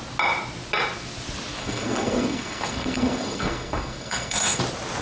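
Metal kitchen utensils clinking on a countertop: three sharp ringing clinks in the first second, then a louder metallic clatter about four and a half seconds in.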